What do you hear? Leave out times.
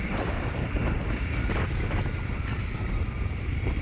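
Honda CRF300L's single-cylinder four-stroke engine running as the bike is ridden, with wind noise on the microphone.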